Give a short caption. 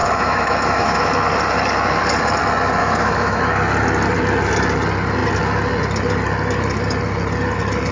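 Swaraj 744 XT tractor's three-cylinder diesel engine running steadily under load as it drives a Mother's Land 5.5-foot rotary tiller through its 540 rpm PTO, the tiller blades churning through the soil.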